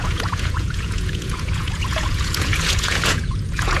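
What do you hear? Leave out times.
Shallow muddy water trickling and sloshing as a man wades in it and handles a bamboo fish trap, with a few sudden splashes.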